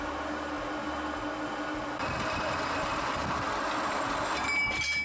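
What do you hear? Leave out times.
Metal-cutting band saw running, its blade cutting through a rusty steel block held in the vise jaws.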